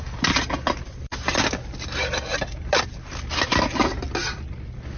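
Metal camping cookpot clinking and scraping as it is pulled out of a mesh stuff sack, several sharp metallic clinks a second or so apart.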